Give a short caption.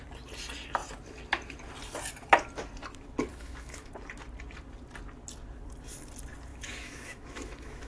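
Metal spoon and chopsticks clicking against bowls in scattered single taps.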